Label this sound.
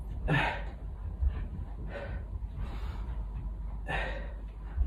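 breathing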